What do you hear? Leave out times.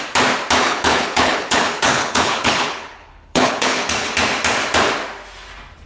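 Hammer and dolly beating out dents in a Land Rover's aluminium bonnet panel, each blow a sharp ringing metal strike. There are two blows.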